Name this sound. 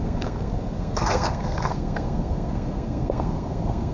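water splash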